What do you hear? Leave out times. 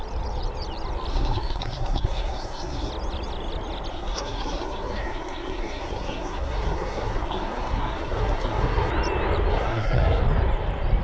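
PZL-Mielec M28 Skytruck's twin Pratt & Whitney turboprop engines, growing louder as the aircraft flies low past.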